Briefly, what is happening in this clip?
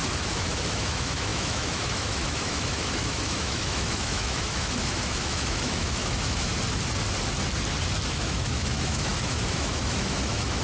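Steady heavy rain falling.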